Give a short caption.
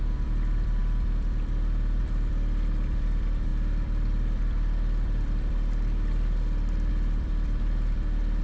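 A 2019 Mercury 9.9 hp four-stroke outboard kicker motor running steadily under way, over the splash of its wake.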